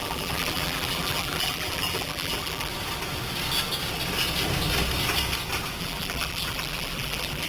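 Hail pelting down in a dense, steady clatter of many small, hard impacts.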